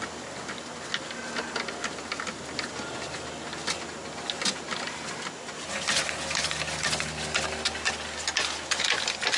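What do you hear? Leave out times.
Scissor jack being cranked down by its crank handle.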